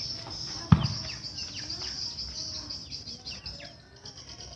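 A dense, high, steady chatter of swiftlet chirps and twitters, with short falling calls through it. A sudden thump comes about half a second in.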